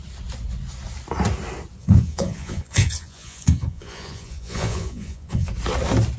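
Woven exhaust wrap being wound tightly around a motorcycle exhaust header pipe: the coarse fabric rasps and rustles as it is pulled through by hand. Two sharp knocks stand out, about two and three seconds in.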